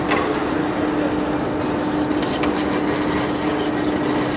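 A large lathe cutting the rusty scale off a big steel workpiece: the tool makes a steady scraping hiss over a constant machine hum, with a few sharp clicks.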